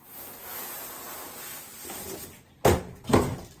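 Rustling of cardboard and the jacket's nylon shell as a puffer jacket is pulled out of its cardboard box, then two loud thumps about half a second apart near the end.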